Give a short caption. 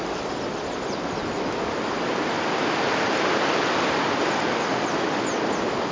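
Ocean surf washing onto a beach.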